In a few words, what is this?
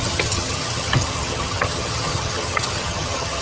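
footsteps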